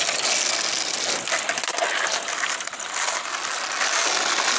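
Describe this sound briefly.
Skateboard wheels rolling over rough asphalt, a steady gritty rumble broken by scattered small clicks and knocks.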